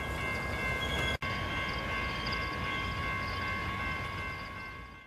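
Passenger train cars rolling along the rails, a steady rumble with high steady ringing tones above it. It cuts off abruptly near the end.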